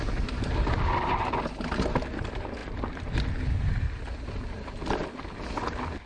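Mountain bike riding over rocky dirt trail: wind rumbling on the microphone, with tyres crunching and the bike rattling over rocks and bumps. It gets quieter a little after five and a half seconds in.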